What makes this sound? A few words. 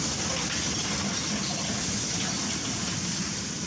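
vehicle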